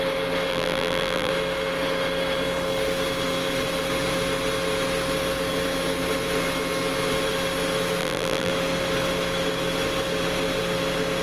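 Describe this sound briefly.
Industrial screw air compressor machinery running: a loud, unchanging hum with a steady high whine.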